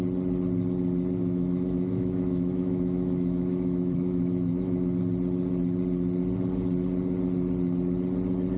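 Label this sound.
car engine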